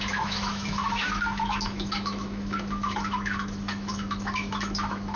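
Loose blasting media ticking and trickling, with small knocks, as a freshly blasted aluminium engine crankcase half is handled and turned inside a sandblasting cabinet, over a steady low hum.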